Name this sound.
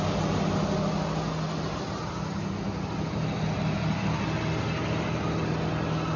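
diesel engine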